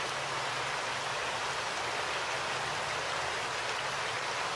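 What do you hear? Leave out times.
Steady rain: an even hiss with scattered light drop ticks.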